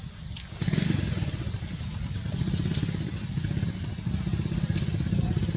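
A small engine, like a motorcycle's, running close by: it comes in suddenly about half a second in and holds steady as a low pulsing rumble.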